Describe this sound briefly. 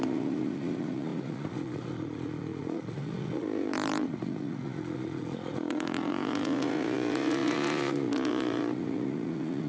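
Bajaj Pulsar NS200's single-cylinder engine through a replica Akrapovic aftermarket silencer, heard from the rider's helmet while riding. The revs climb and fall several times, with a deep booming note and a few sharp clatters along the way.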